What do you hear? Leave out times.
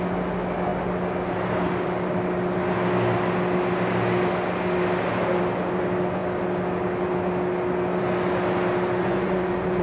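Z-axis lift drive of an Atlas-1311 UV flatbed printer running steadily as the carriage beam lowers, a continuous mechanical hum.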